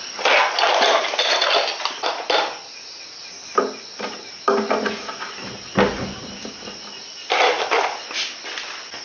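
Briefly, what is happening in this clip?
Insects trilling steadily in the background while someone works by hand: scattered knocks and taps, with several longer scratchy, rasping stretches.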